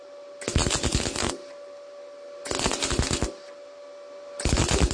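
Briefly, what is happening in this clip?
MIG welder laying a lap weld on sheet steel in short dabs, "dab, dab, dab".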